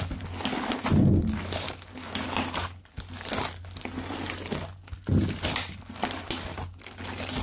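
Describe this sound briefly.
Hands kneading, squeezing and folding a thick mass of pink slime in a glass bowl: an irregular run of wet squishes and crackles, with an occasional dull thump as the slime is pressed down.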